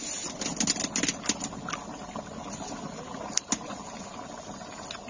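Large pot boiling hard over a wood fire: a quick run of bubbling pops and crackles in the first two seconds, then a few scattered pops over a steady hiss.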